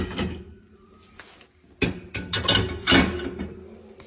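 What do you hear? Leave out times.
Ceramic mugs and drinking glasses clinking and knocking against each other and the wire racks as a dishwasher is loaded, in several bursts of clatter.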